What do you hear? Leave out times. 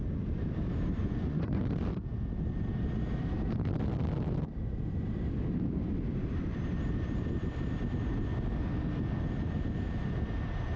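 Motorcycle riding along a road: a steady rush of wind and road noise with the engine running underneath and a faint high whine.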